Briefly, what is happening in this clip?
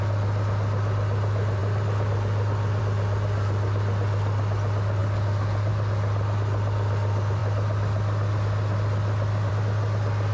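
Crawler bulldozer's engine running at a steady, unchanging pitch with a strong low hum while the blade pushes snow.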